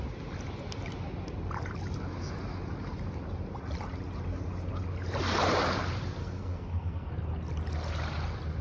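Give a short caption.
Small waves lapping and washing onto a sandy shore.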